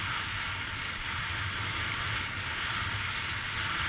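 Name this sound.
skis on snow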